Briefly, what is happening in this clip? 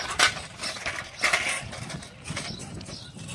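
Child's tricycle rolling along a concrete sidewalk, its hard wheels and frame rattling and creaking in an irregular run of clicks and knocks.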